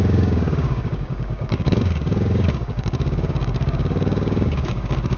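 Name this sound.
motorcycle exhaust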